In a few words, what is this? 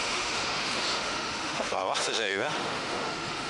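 motorcycle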